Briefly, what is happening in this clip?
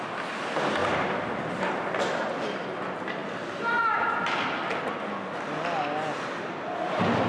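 Ice hockey game in play in an indoor rink: sticks, puck and bodies knock and thud against the boards in frequent sharp impacts, under a continuous hubbub of players' and spectators' voices.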